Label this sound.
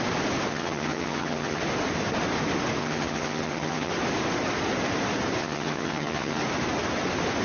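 waterfall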